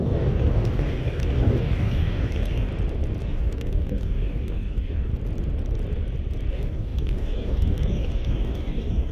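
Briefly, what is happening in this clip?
Wind buffeting and rushing over an action camera's microphone in flight on a tandem paraglider: loud, steady, deep rumbling noise.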